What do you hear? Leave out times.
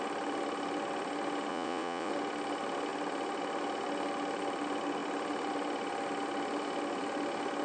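Film projector running: a steady mechanical whirr with an even hum, unchanging throughout.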